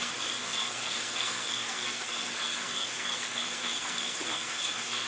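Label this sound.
cricket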